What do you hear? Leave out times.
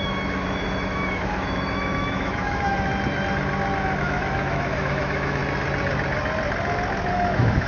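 Heavy machinery engine running steadily, its pitch wavering as a wheel loader lifts a scrapped pickup truck on its forks.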